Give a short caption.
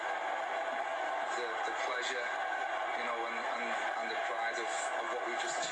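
A man speaking in a televised post-match interview, heard over a steady background din.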